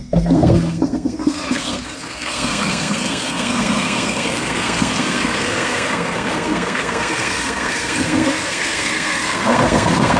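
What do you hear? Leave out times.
Post-1945 STOM Cardiff 146 toilet cistern being flushed.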